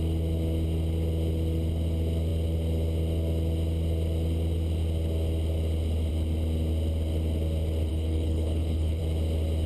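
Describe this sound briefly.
Cessna 152's four-cylinder Lycoming O-235 engine and propeller droning steadily in flight, heard inside the cabin as a loud, even low hum.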